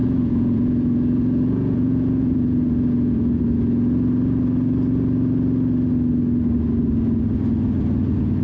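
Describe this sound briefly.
Dirt late model's GM 602 crate V8 running at low, steady revs from inside the cockpit as the car rolls slowly.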